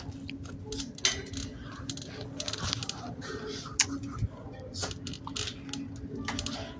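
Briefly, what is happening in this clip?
Dog in a kennel nosing for and eating bits of chicken off the floor: scattered faint clicks, crackles and chewing sounds.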